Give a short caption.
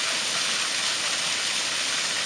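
Water pouring over a low dam spillway and small waterfalls, a steady rushing noise.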